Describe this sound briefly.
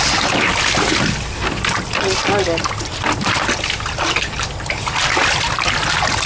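Dogs splashing and wading in a plastic kiddie pool full of water.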